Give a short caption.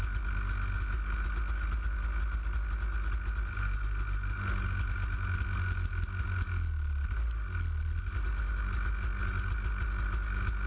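Racing kart engines idling with a loud, fast low throb, close to the onboard camera.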